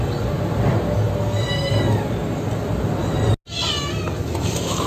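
Two faint, short pitched animal calls, about two and four seconds in, each bending in pitch, over a low steady hum.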